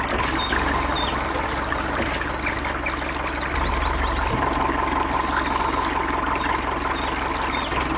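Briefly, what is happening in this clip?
Water trickling steadily through a small cut in a mud bund into a flooded paddy.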